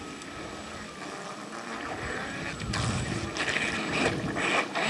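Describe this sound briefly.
Radio-controlled speedboat with a brushless electric motor running on a lake.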